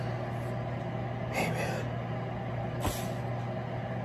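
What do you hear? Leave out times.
Steady low hum over a background hiss.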